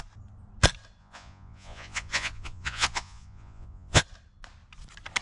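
Bolt-action airsoft sniper rifle being fired, with sharp shots about half a second in and about four seconds in, and runs of quicker, lighter clicks between them as the bolt is racked.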